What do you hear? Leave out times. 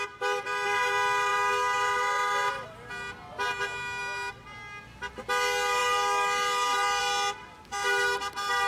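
Car horns honking from passing cars: three long held honks.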